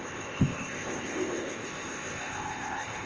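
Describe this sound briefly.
Steady room noise with a faint, steady high whine throughout, broken by a few soft knocks.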